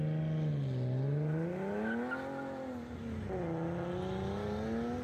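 Nissan 370Z Nismo's 3.7-litre V6 exhaust accelerating away hard: the revs climb for about two and a half seconds, drop with an upshift, then climb again in the next gear.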